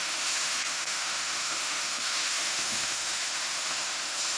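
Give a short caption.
Small fish, lambari, frying in a pan of hot oil.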